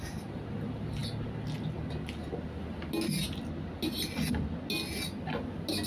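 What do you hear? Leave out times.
Metal fork and knife scraping and clinking against a steel plate of noodles: a few scattered light clinks.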